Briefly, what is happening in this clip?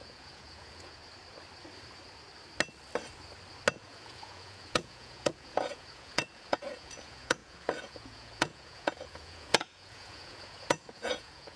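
Cleaver knocking on a cutting board: an irregular run of sharp chops, a pause.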